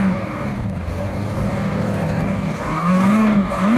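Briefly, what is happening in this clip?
Ultra4 race car's engine revving in short rising-and-falling blips as it crawls over boulders.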